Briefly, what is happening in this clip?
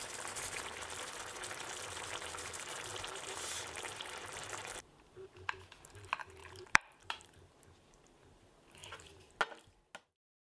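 Kitchen cooking sounds.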